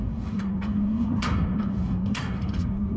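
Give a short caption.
Sheet-metal service panel of a Carrier outdoor AC condenser being worked loose and lifted off.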